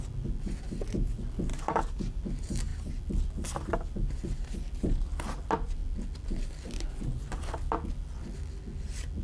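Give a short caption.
Trading cards being handled and flipped through one by one by gloved hands: soft rustling and sliding, with scattered sharp clicks of card edges.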